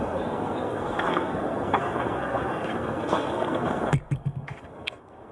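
Steady rush of river water and wind around a kayak, with small water splashes through it; the noise drops off sharply a little past three and a half seconds in.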